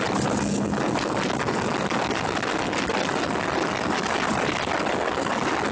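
Cruiser motorcycle riding at highway speed: steady engine and road noise under heavy wind rush on the microphone.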